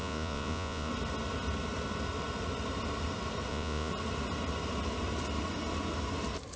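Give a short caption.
Chinese diesel air heater running.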